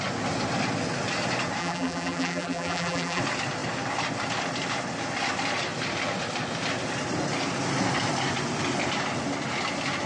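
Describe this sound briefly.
Engine-driven maize sheller running steadily while ears of corn are shelled, a continuous dense mechanical noise.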